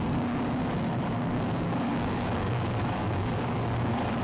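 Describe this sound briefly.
Train running steadily along the line, heard from the driving cab: a loud, steady mix of motor hum and wheels on the rails.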